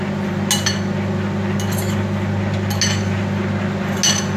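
Metal spoon stirring instant coffee and sugar in a ceramic bowl, clinking against the bowl's side in about seven irregular clinks, under a steady low hum.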